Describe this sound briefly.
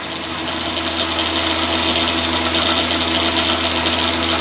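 Electric angle grinder motor running steadily under no real load, spinning a small metal can that throws out cotton candy floss.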